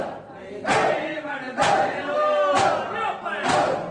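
A crowd of men doing matam, striking their chests in unison about once a second, with chanting men's voices between the beats.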